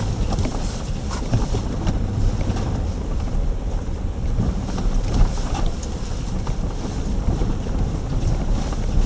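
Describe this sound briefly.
Jeep WK2 Grand Cherokee driving along a rough dirt trail, heard from inside the cabin: a steady low engine and drivetrain rumble with scattered short knocks and rattles as the vehicle rides over bumps.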